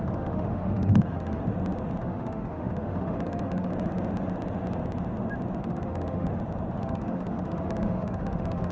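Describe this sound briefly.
Steady car-cabin road and engine noise, an even rumble with many faint ticks.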